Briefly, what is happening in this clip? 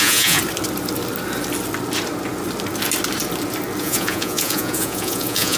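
Fillet knife scraping faintly along a black sea bass's backbone and rib bones as the fillet is cut free.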